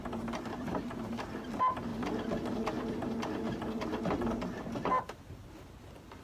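Electric sewing machine stitching through layered fabric ruffles at a steady speed, a running hum that stops about five seconds in. Two sharp clicks with a brief ring sound over it, about one and a half seconds in and again just before it stops.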